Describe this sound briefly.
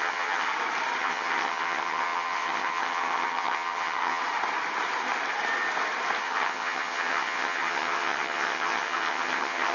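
Audience applauding steadily, the clapping mixed with a few voices.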